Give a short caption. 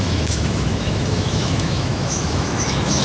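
Outdoor background ambience: a steady low hum and noise.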